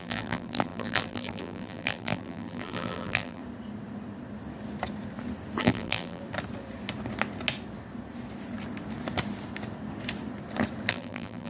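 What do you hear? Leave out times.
Irregular clicks and clatter of a plastic multi-disc DVD case being handled: discs pressed onto and taken from the case's centre hubs and the hinged trays moved.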